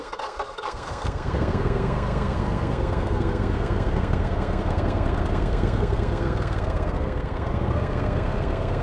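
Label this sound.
generator engine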